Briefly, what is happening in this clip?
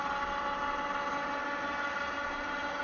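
Electric lift motor of a Bundutop rooftop tent whining steadily as it raises the tent roof on battery power.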